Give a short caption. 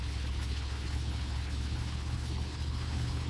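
Heavy truck engine running steadily at low revs, with a deep, even drone.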